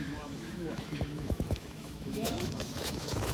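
Handling noise from a phone camera being lowered onto grass: a quick cluster of sharp knocks a little over half a second in, then rubbing, with people's voices talking in the background.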